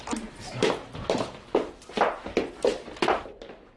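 Hurried footsteps, about two steps a second, fading away near the end.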